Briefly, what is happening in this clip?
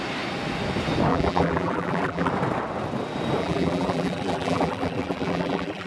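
Twin jet engines of a Gulfstream-type business jet during its landing rollout on the runway: a steady rushing noise with a faint high whine.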